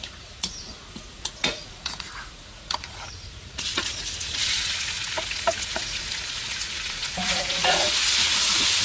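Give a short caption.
Food frying in a steel wok: a steady sizzling hiss, with scattered scrapes and taps of a wooden stirrer against the metal.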